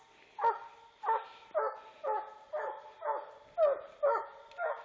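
A coon dog barking in a steady run, about two barks a second, each bark short and dropping in pitch: a hunting dog's chop bark at a treed raccoon.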